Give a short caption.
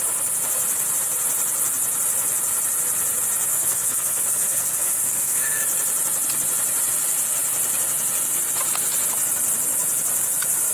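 Steady high-pitched insect chorus, a fast, even trill.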